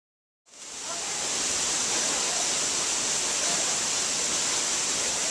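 Waterfall's steady rush of falling water, cutting in suddenly under half a second in after dead silence.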